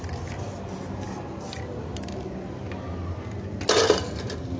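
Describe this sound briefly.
Aerosol spray-paint cans giving several short, sharp hisses, about five in all.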